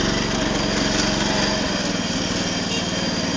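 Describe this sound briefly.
Mini-tractor engine running steadily as the tractor moves along.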